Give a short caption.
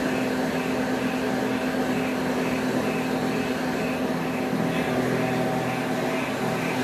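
Machinery of a plastic granule-making extruder line running: electric motors and gearboxes humming steadily.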